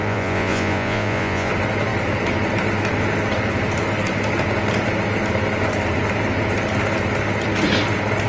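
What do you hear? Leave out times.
Steady low hum with a constant hiss: background room noise, with no distinct event standing out.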